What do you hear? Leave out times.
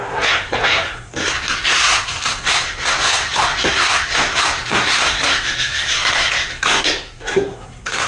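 Plastic squeegee scraping over transfer paper laid on a cut vinyl decal, burnishing it down in quick repeated strokes.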